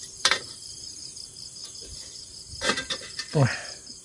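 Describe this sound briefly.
Crickets chirping steadily, with a few sharp clicks and knocks as the bamboo grill clamp holding pork is flipped over a charcoal stove.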